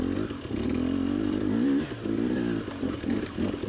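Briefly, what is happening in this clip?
KTM dirt bike engine running under constantly changing throttle, the revs rising and falling again and again as the bike is ridden slowly over rough single track.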